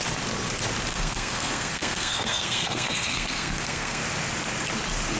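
Outdoor ambience while walking: a steady hiss with scattered light clicks and taps, and a brief high chirp about two seconds in.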